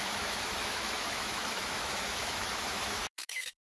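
Mountain stream running over mossy rocks: a steady rush of water that cuts off abruptly about three seconds in.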